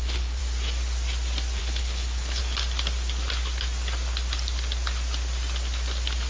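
Crunching of Honey Tong Tong snack chips being chewed close to the microphone: a run of small, irregular crisp crackles, thickest in the middle, over a steady low electrical hum.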